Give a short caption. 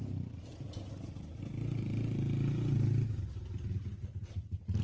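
Minirocket Raptor 150 cc single-cylinder four-stroke ATV engine being ridden, its revs rising and falling in several surges.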